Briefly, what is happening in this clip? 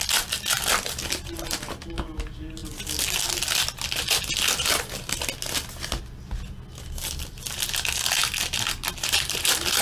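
Sealed trading-card packs being torn open by hand, their plastic wrappers crinkling and tearing in three spells of rustling.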